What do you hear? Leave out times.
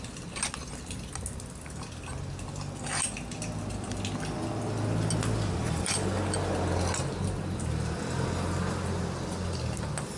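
Metal clicks and taps of a wrench and brass valve parts being worked in a steel bench vise while an old valve is taken apart.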